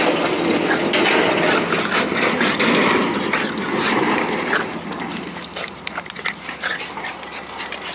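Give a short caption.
Dogs splashing and paddling in the water of a plastic kiddie pool.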